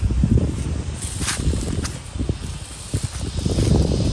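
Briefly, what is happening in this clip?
Footsteps through dry fallen leaves on grass, with scattered crisp crackles over an irregular low rumble.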